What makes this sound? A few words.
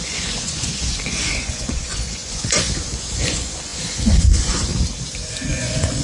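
call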